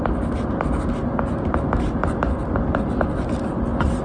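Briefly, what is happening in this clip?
Plastic tip of an Apple Pencil-dupe stylus tapping and ticking on a tablet's glass screen while writing notes.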